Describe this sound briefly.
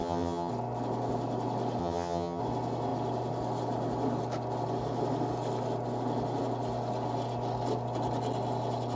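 Benchtop drill press motor switched on and running with a steady hum, a brass wire wheel spinning in its chuck.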